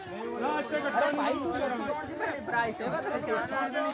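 Several people talking at once: overlapping voices in chatter, with no single voice standing out.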